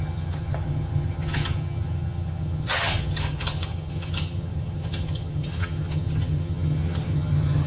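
Crayons clicking against each other and their tray as one is picked out: one sharp clack about two and a half seconds in, then several lighter clicks. A low steady hum runs underneath.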